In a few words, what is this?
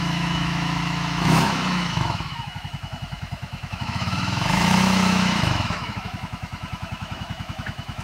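ATV engine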